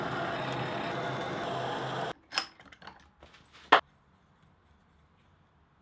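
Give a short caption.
Workshop handling sounds.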